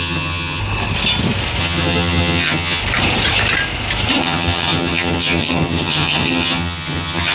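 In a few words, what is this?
diesel engine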